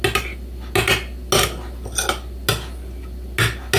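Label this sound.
spoon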